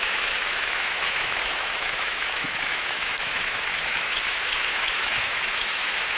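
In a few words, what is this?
applause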